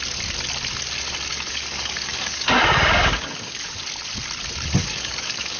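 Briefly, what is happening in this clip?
Water rushing steadily as a hose feeds it through a 50 hp Mercury outboard for a test run.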